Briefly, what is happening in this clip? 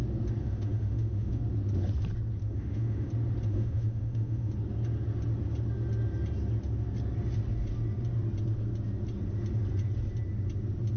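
Steady low rumble of a car driving at around 20 to 25 mph, engine and road noise heard from inside the cabin.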